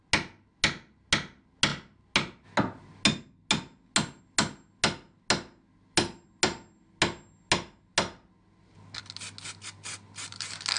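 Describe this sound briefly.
Hammer driving a long steel drift against a Jeep XJ front sway bar fitting.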